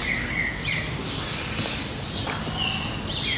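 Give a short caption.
Several wild birds chirping and calling over steady outdoor background noise.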